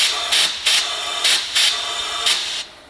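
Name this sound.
compressed air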